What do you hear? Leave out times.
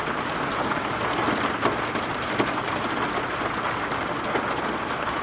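Steady rain: a faint, even hiss with the occasional soft tick of a single drop.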